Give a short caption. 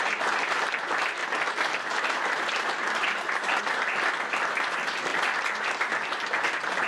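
Audience applauding steadily, a dense, continuous clatter of many hands clapping.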